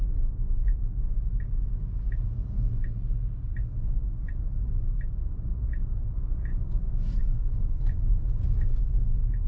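Inside an electric Tesla Model Y's cabin: steady low road and tyre rumble, with the turn-signal indicator ticking evenly about one and a half times a second as the car takes a turn at an intersection. The ticking stops shortly before the end.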